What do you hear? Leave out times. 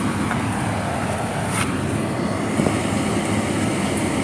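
Steady urban outdoor rumble of city background noise.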